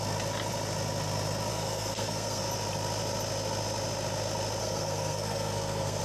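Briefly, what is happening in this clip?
Diesel engines of a JCB 3DX backhoe loader and an Eicher tractor running steadily at low revs, with a few short knocks over the engine noise.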